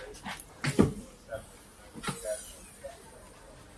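A few sharp clicks and a knock, the loudest about a second in, as a car's engine lid is unlatched and lifted open; otherwise quiet.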